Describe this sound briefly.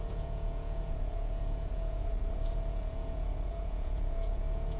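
Side-by-side UTV engine and drivetrain running steadily, heard from inside the cab as the vehicle crawls along a rough woodland trail. There is a steady whine over a deep rumble, with a few sharp knocks and rattles along the way.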